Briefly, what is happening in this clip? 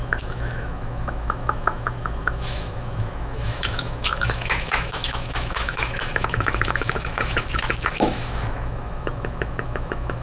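Gum chewing close to the microphone: scattered soft clicks and smacks.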